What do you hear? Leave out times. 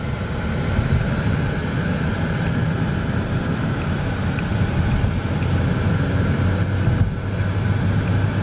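In-cabin noise of a 2011 Chevy Cruze with a turbocharged Ecotec four-cylinder, cruising at about 45 mph: steady engine drone with tyre and road noise and the air conditioning blowing.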